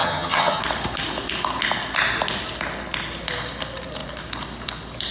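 Hard-soled shoes stepping on a wooden stage floor, heard as irregular sharp clicks about two or three times a second.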